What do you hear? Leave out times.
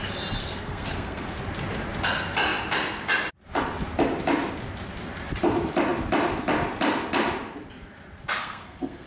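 Hammer nailing together a plywood-and-timber wooden crate.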